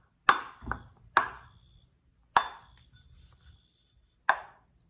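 Sharp metallic clicking, about six irregular clicks, from a Bridgeport mill's front step pulley shifting on its bearings as it is worked by hand. The clicking comes from up-and-down play left by an inner tensioning nut that is not tight enough.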